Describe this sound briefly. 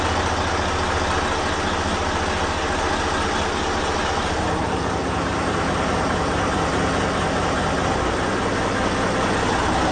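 Yamaha MD201KHY inboard marine diesel engine running steadily.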